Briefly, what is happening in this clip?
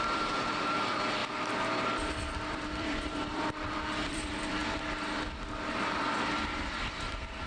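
Boeing 777-200 jet airliner running steadily with a whine of several held tones while a tug pushes it back.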